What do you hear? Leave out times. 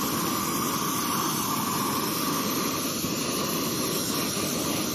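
Propane weed-burner torch: a low hiss.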